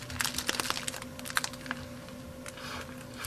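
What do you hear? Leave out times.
Paper burger wrapper and paper napkin crinkling and rustling in the hands while a burger is eaten, with scattered small clicks.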